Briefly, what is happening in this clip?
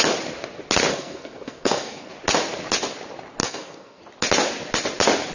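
A multi-shot consumer fireworks battery firing, a string of sharp bangs one after another.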